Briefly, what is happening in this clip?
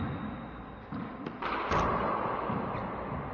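Handball rally in an enclosed four-wall court.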